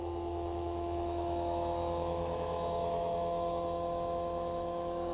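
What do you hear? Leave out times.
Electric RC helicopter, a T-Rex 450 with a Scorpion brushless motor, in flight.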